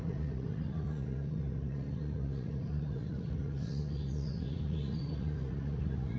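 Steady low hum of aquarium pump equipment, with a few short bird chirps about three and a half seconds in.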